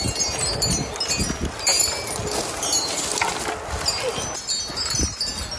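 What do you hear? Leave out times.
Wind chimes ringing irregularly in gusty wind, a scatter of short high tones, over a low rumble of wind on the microphone.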